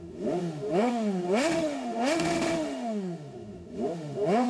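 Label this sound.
motorcycle exhaust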